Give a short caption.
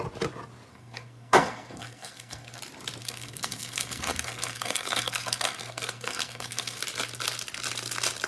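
Clear plastic wrapper of a trading card pack being torn open and crinkled by hand.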